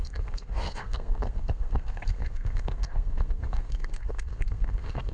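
Close-miked biting and chewing of a coated ice cream bar, with many small wet mouth clicks and a louder bite about half a second in. A steady low hum runs underneath.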